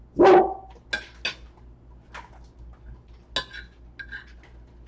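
A metal fork clinking and scraping against a ceramic dinner plate while scooping fried rice: one loud knock about half a second in, then several short, sharp clinks.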